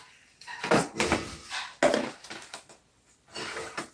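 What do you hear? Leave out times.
Pieces of cardboard being handled and slid over a wooden tabletop: a string of irregular scrapes, rustles and light knocks.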